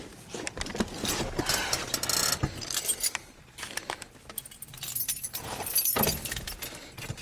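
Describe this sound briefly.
Keys jangling and clicking, with rustling and knocks as someone settles into the driver's seat of a Volkswagen Beetle.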